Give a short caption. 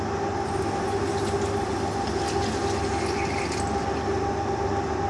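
Turret lathe running with a steady two-tone hum while a drill bores out the excess material in a model diesel engine's crankcase casting, cutting-oil coolant pouring onto the work. Three stretches of brighter hissing cutting noise come and go over the steady run.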